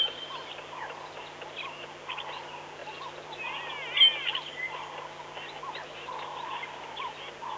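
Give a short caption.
Wild birds calling around a waterhole.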